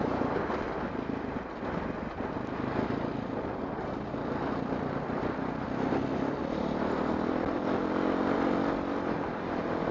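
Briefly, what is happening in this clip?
Honda CRF450X's single-cylinder four-stroke engine running as the dirt bike is ridden along a trail, its pitch rising and falling with the throttle.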